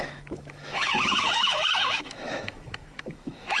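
Spinning reel being cranked to bring up a hooked fish: a burst of whirring gear noise about a second in, lasting about a second, then quieter with a few faint clicks.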